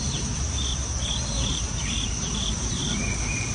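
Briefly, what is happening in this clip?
Steady high-pitched insect drone, crickets or similar.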